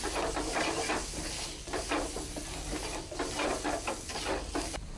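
Chicken and vegetable pieces sizzling in a nonstick frying pan while a wooden spatula stirs them: a steady frying hiss with irregular scraping strokes of the spatula.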